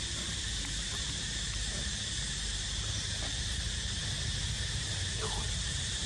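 Steady, high-pitched insect chorus buzzing on one unchanging pitch, over a low rumble. A few faint, short chirps about five seconds in.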